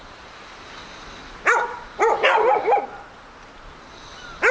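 Dog barking: a quick run of several short barks about two seconds in, then another bark near the end.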